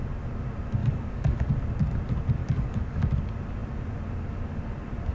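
Typing on a computer keyboard: a short run of irregular keystrokes, mostly in the first half, over a faint low steady hum.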